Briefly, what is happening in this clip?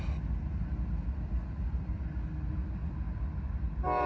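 Norfolk Southern diesel locomotives and intermodal train passing with a steady low rumble.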